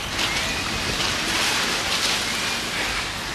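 Wind buffeting the camera microphone outdoors: a steady, loud rush with a low rumble.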